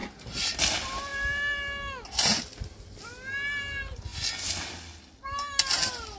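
A cat meows three times, long drawn-out calls that fall in pitch at the end. Between and under them a shovel strikes and scrapes dry stony ground, with the sharpest hits about two and three-quarter and five and a half seconds in.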